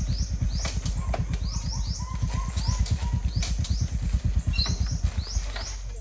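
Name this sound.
chirps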